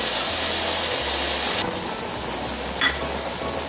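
Steady hiss of sauce and water simmering in an electric cooking pot, a little softer after about two seconds, with one short click about three seconds in.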